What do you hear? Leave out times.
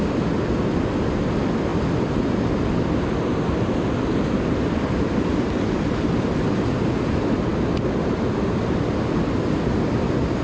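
Mountain stream cascading over boulders: a loud, steady rush of white water.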